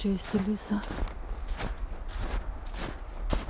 sonopoetic path, Maribor, Slovenia - walking poem
snow, steps, spoken words, bells